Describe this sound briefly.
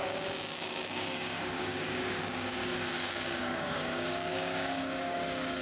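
Several offshore powerboats' engines running loud and hard as the boats accelerate away, many engines overlapping.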